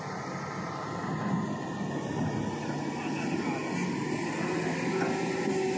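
XCMG wheel loader's diesel engine running steadily under load as the machine drives forward, pushing its lowered bucket through loose soil.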